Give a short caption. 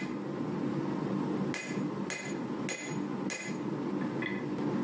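Hand hammer forging a 1095 steel knife blade on an anvil.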